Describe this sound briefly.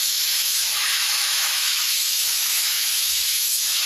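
Plastic protective film crinkling as it is handled on the supercharger.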